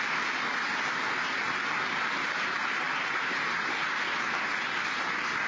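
Audience applauding steadily: dense, even clapping.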